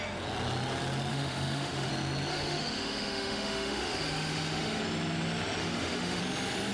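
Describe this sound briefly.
Diesel pickup truck engine working hard under full load while pulling a weight-transfer sled.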